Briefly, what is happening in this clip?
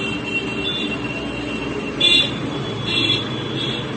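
Felt-tip marker squeaking and scratching across paper in a few short strokes as the lines of a pattern are drawn.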